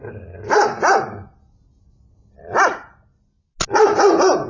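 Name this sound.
dog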